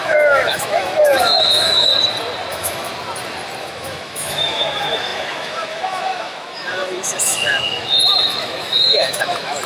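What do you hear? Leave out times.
Busy wrestling-arena ambience: indistinct shouting from coaches and spectators, with short high-pitched whistle blasts recurring from the many mats around the hall.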